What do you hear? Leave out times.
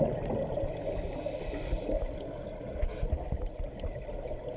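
Scuba diver breathing through a regulator underwater.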